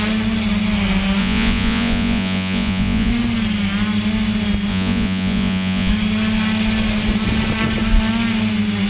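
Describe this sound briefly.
Turnigy HAL quadcopter's electric motors and propellers buzzing in a hover, the pitch of the hum wavering up and down as the motors speed up and slow down.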